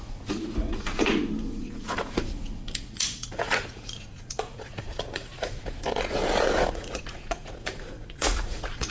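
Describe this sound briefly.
A cardboard trading-card hanger box being handled, with scattered taps and rustles.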